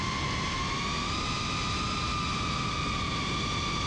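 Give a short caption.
Brushless motors and propellers of a GEPRC Cinelog 35 ducted FPV drone whining in flight, recorded by the onboard camera.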